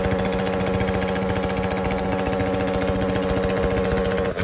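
Yamaha YFZ450R race quad's single-cylinder four-stroke engine idling steadily.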